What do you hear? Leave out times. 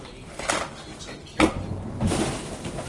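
Trading card box being handled and opened: irregular rustling, crinkling and clicking of packaging.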